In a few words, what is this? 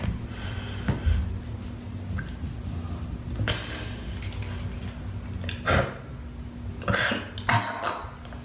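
plastic handling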